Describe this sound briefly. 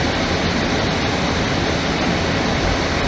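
Steady, loud cockpit noise of an Airbus A320 in flight: the rush of airflow mixed with engine and air-conditioning noise.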